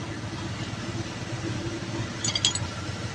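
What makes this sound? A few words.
metal tools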